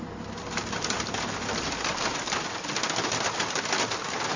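Heavy rain falling and splashing on pavement: a steady dense patter.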